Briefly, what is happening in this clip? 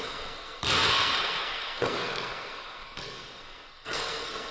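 Basketball dribbles and hits on a hardwood gym floor, ringing with the echo of the large hall.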